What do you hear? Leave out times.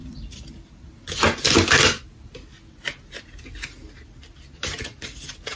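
A deck of tarot cards being shuffled by hand: several short bursts of rapid flicking and riffling clicks with pauses between them.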